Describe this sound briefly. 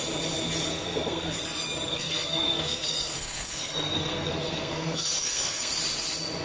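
Loaded freight train's steel gondola wagons rolling past with a steady rumble and rattle.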